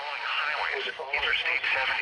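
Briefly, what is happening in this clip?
An automated voice reading a severe thunderstorm warning over a weather radio's small speaker, thin-sounding with no bass.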